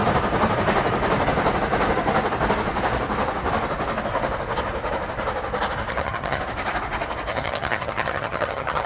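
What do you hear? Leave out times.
0-4-0 saddle-tank steam locomotive working a train of carriages past, its rapid exhaust beats mixed with the clatter of wheels on the track.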